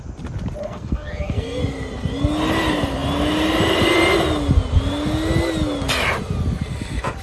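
Small electric air pump running for about four seconds while filling a latex balloon, a humming whine that wavers up and down in pitch, then switched off near the end. Wind rumbles on the microphone throughout.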